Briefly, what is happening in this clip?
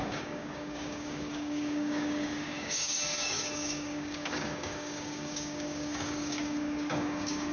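Automatic block-gluing machine for chipboard furniture strips running: a steady hum under frequent clacks and knocks of wooden parts, with short hisses of air several times as its pneumatic cylinders release.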